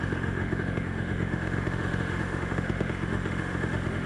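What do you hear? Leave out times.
Vittorazi Moster two-stroke paramotor engine running steadily at part throttle.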